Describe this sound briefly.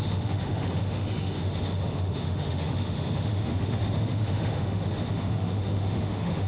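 Steady low drone of a bulk carrier under way at sea: the ship's engine and hull rumble, mixed with a rushing of wind and breaking sea along the hull.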